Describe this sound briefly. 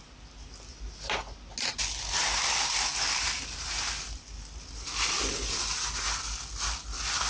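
Clear plastic bags crinkling and rustling in stretches as plastic cups wrapped in them are handled, with a few sharp knocks of things set down on a wooden workbench.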